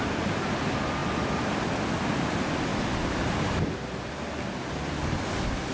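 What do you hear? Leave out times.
Strong sea waves surging and breaking against coastal limestone rocks, a loud steady wash of surf noise.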